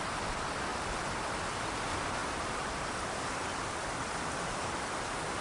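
Sea surf washing on the shore, a steady rushing hiss with no single wave standing out.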